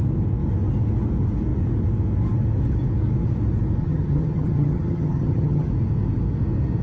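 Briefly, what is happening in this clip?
Airliner cabin noise as the plane rolls along the runway: a loud, steady low rumble heard from inside the cabin.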